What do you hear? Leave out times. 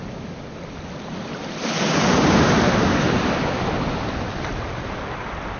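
Small ocean waves breaking and washing up a sandy beach.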